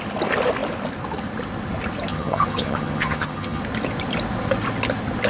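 Lake water lapping and dripping as a large Mekong giant catfish is lifted out of it by two men standing in the water, with scattered small drips and splashes.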